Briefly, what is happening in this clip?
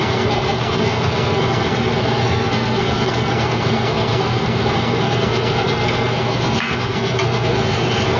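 Kitchen extractor fan running with a steady hum.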